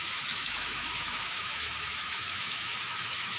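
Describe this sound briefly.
Heavy rain falling steadily on pavement and puddles, a constant hiss.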